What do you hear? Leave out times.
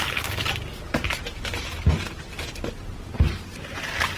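Crunching bites of granola and fruit, with a wooden spoon scraping and clicking against a wooden bowl, as scattered sharp clicks and crunches. Later, gloved hands scrub whole lemons with coarse salt in a ceramic bowl, a gritty rubbing hiss.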